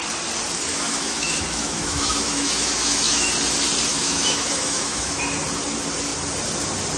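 Steady hiss of water spraying from a hose onto the ground.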